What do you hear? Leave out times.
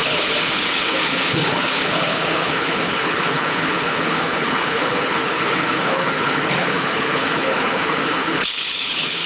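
High-frequency plastic welding machine running through a press cycle: a steady machine hiss and hum with a few light clicks.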